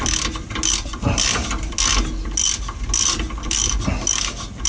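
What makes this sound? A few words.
ratchet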